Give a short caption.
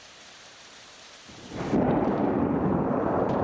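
Thunderstorm at night.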